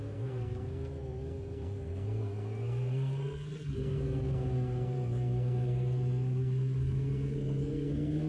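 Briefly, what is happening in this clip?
Suzuki Bandit inline-four motorcycle engine under way, heard close up from the bike.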